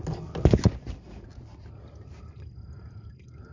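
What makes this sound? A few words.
cordless ratchet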